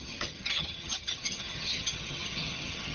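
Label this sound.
hammer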